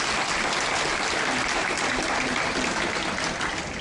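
Audience applauding: many hands clapping in a dense patter that slowly fades toward the end.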